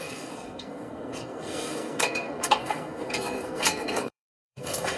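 Light metal clinks and taps of a nut driver, nuts and washers on a two-stage air compressor's cylinder head as the head nuts are started on their studs. The sound drops out completely for about half a second a little after four seconds in.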